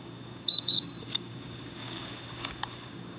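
Handheld light spectrometer giving two short, high beeps about half a second in as its measurement completes. A faint click follows near the end.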